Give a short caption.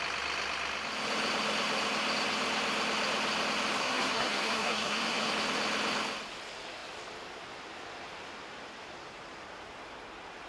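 Fire engine's diesel engine running steadily to drive the pump that feeds the connected hoses.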